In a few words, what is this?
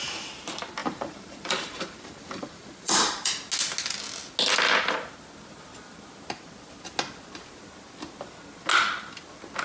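plastic toy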